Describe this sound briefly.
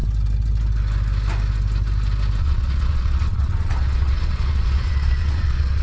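A vehicle engine idling steadily close by, a constant low rumble.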